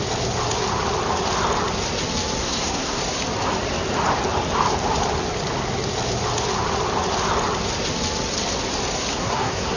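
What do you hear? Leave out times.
Steady rushing hiss of falling water, like a waterfall or rain.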